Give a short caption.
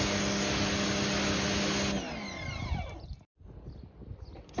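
Greenworks electric pressure washer spraying: a steady motor-and-pump hum under the hiss of the water jet.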